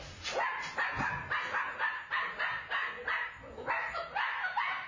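Puppy yapping in a rapid string of short, high barks, about three a second. The barking is protective, aimed at someone touching its owner.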